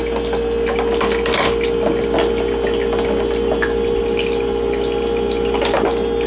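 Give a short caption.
Plastic toy dishes knocking together in a plastic play sink.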